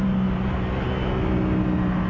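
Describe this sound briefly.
Aprilia RS660's 659 cc parallel-twin engine pulling hard under steady throttle on the move.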